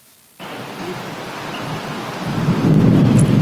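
Outdoor ambience with wind rumbling on the microphone, cut off briefly near the start by an edit and gusting louder in the last second.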